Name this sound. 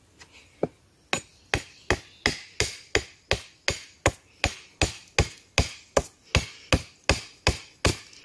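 wood chopping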